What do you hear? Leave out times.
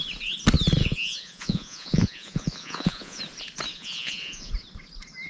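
Many small birds chirping and singing in quick, overlapping calls, with irregular footsteps on a loose-rock dirt track.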